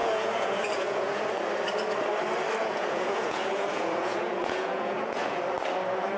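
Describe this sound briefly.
Rallycross Supercar engines running hard, their pitch rising and falling as the cars accelerate and lift.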